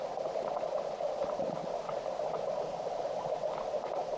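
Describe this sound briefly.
Flowing stream water heard underwater: a steady muffled rush with many small scattered clicks and ticks.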